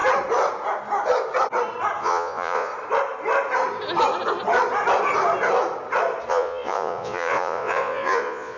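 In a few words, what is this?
dog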